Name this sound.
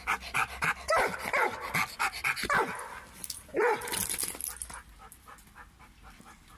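dog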